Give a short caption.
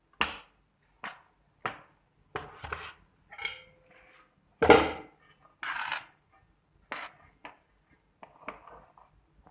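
Metal spoon scraping and scooping through freshly churned cream in a metal pot, gathering the butter away from the buttermilk.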